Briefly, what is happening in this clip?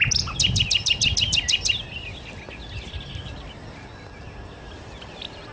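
A songbird, the bird Indonesian bird-keepers call sikatan londo, singing in phrases of rapid repeated high notes.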